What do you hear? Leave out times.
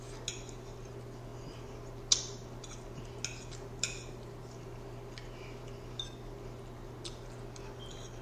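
A metal fork clicking and scraping against a plate as it cuts into a slice of casserole: a few scattered light clicks over a steady low hum.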